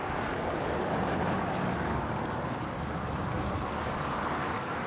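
Steady rushing outdoor noise with many faint, short crackles scattered on top.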